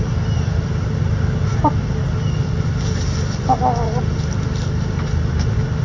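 Backyard hens clucking: one short cluck about one and a half seconds in, then a quick run of clucks about three and a half seconds in, over a steady low background hum.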